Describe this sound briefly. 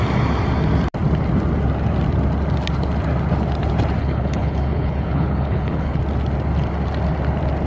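Steady low rumble of a passing ship's engine and its wash across the water.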